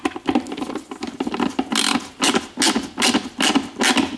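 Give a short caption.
Hand screwdriver driving screws into a plastic snowmobile glovebox extension.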